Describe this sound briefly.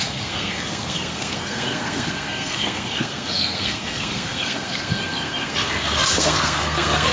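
Chickens clucking faintly.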